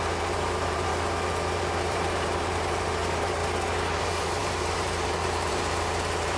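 John Deere X595 lawn tractor's engine running steadily under load while its 47-inch front snow blower throws snow, heard from behind the windshield of the tractor's cab.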